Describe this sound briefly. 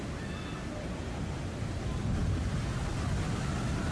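Heavy surf: big waves breaking over a rock ledge and whitewater rushing up a beach, a loud, continuous wash of water noise.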